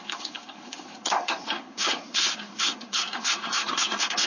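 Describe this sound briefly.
Hand work on small engine parts.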